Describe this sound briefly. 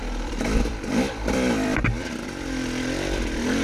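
Dirt bike engine revving up and down in short bursts as it is ridden over a rough woods trail, with clatter and knocks from the bike.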